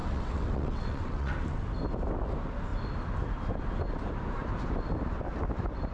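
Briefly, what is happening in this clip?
City street ambience heard while walking: a steady low rumble of wind on the microphone mixed with car traffic.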